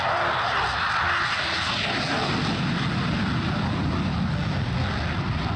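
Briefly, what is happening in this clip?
F-16 fighter jet taking off on afterburner.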